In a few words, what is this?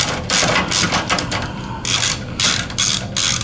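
ratchet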